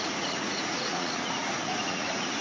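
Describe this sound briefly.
Steady rush of river water flowing over rocks below a waterfall, with faint high-pitched chirping on top.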